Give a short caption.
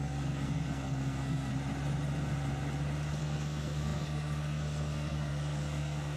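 Small Kubota rice combine harvester running steadily on its tracks while it cuts and takes in standing rice, a constant engine note with the machinery working.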